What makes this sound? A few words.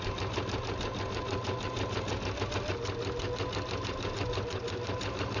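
sewing machine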